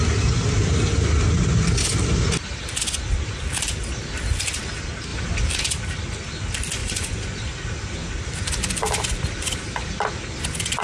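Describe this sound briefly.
A kitchen knife cutting into a bulb of garlic: a scatter of small, sharp crackles and clicks from the dry skin, a few at a time, over quiet outdoor background.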